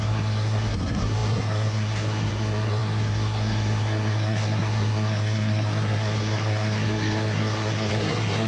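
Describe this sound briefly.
Heavy diesel engines of road-paving machinery running steadily at a constant low hum.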